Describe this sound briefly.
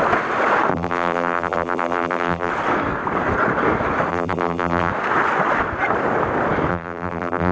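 Steady rush of river water over shallow riffles, broken by the splashes of double-bladed paddle strokes from a K1 racing kayak, with wind on the microphone.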